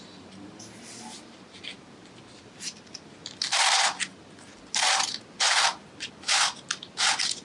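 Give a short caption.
A 3D-printed plastic twisty puzzle, a Ripple Dodecahedron, being turned by hand: its plastic pieces make short scraping clicks as the faces twist.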